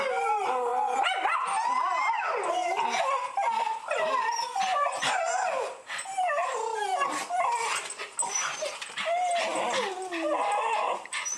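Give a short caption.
Several dogs whining and yipping excitedly, with some barks, their cries overlapping and sliding up and down in pitch almost without pause. They are worked up over a squirrel seen through a glass door.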